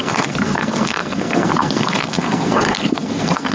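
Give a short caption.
Doberman chewing a whole raw quail close to the microphone, its bones cracking in quick, irregular crunches.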